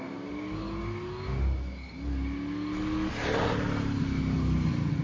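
Car engine revving up through two gears, each rising climb cut short by a gear change, then a long fall in pitch as it slows. A brief rushing noise comes in about three and a half seconds in.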